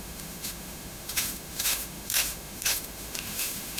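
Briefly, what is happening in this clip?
Small knife scoring the soft flesh of a halved Hass avocado in a cross-hatch.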